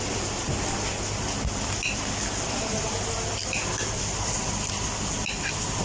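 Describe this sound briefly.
Kitchen knife clinking and scraping against a plate while a ring cake is cut into pieces.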